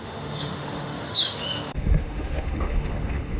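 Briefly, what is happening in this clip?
River water lapping and splashing at a rocky bank, with wind on the microphone.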